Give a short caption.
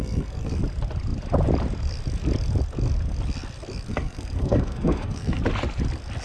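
Wind buffeting the microphone on open water, with small waves slapping irregularly against a boat hull.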